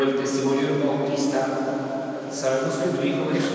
Chapinero Central, Bogotá, Colombia - Misa en la Catedral de Lourdes
Oraciones de domingo en la Iglesia de nuestra señora de Lourdes.
Cundinamarca, Colombia, 19 January 2014